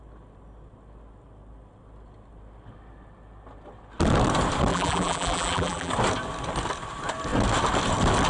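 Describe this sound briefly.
Dashcam audio of a road crash. First comes quiet, steady road noise inside the vehicle.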